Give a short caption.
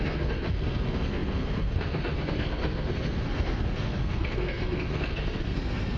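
Union Pacific freight train of covered hopper cars rolling past at steady speed. Its steel wheels make a continuous rumble and clatter over the rails, with a clickety-clack from the joints.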